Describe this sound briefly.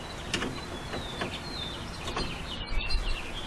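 A metal screwdriver shaft scraping and clicking against the retaining clip of a hydraulic line as the clip is run up into the fitting on a convertible-top hydraulic ram: short squeaky scrapes and a few light clicks.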